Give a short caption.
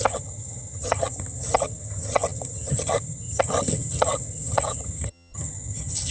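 Large kitchen knife chopping a cucumber into rounds on a bamboo cutting board.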